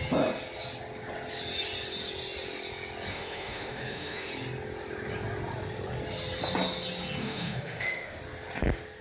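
Workshop work noise: repeated rasping, scraping sounds, with two sharp knocks near the end.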